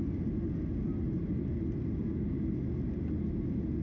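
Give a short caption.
Steady low cabin noise inside a Boeing 737-800 in flight: engine and airflow noise from its CFM56-7B turbofans, unchanging throughout, with a faint thin steady whine above it.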